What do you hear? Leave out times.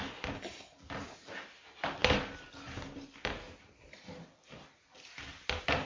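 Irregular knocks and thumps from a man doing back-extension lifts on a rubber floor mat, pressing a foam roller against the wall.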